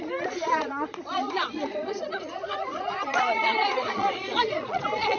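Several people talking over one another in lively overlapping chatter, mostly women's voices.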